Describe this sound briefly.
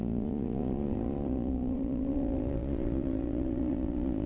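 Race car's V8 engine heard from inside the cabin during a hot lap at speed, its pitch rising under acceleration and falling off under braking in long sweeps. There are three brief dips in level.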